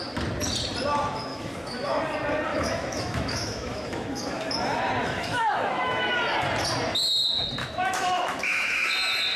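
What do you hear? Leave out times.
Basketball game sounds in a large gym: the ball dribbling on the hardwood floor among the voices of players and spectators, with the hall's echo.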